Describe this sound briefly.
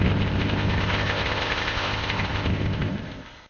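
Kubota compact tractor's engine running steadily under load as it pulls a middle buster through the soil to open a planting furrow. For the first two-thirds, wind buffets the microphone with a low, gusty rumble.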